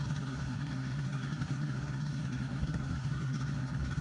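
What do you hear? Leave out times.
Legal Eagle ultralight's four-stroke V-twin Generac engine running steadily during takeoff.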